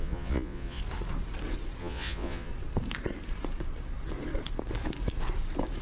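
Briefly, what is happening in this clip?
Close-miked eating sounds: a person chewing soft whipped-cream sponge cake from a spoon, with many short, irregular mouth clicks.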